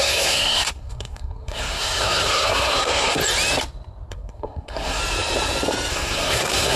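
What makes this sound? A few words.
cordless drill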